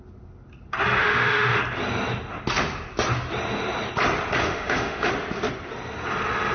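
Pneumatic automatic canvas stretching and stapling machine running its cycle: a loud burst of compressed-air hiss about half a second in, then a quick series of sharp clacks from the air cylinders and staplers, and more air hiss near the end.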